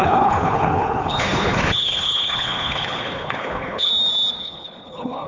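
Referee's whistle stopping play: one long blast of about two and a half seconds, then a short, louder second blast. Players shout just before it.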